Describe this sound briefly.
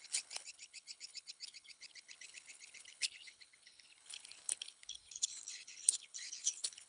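Swamp insects and birds.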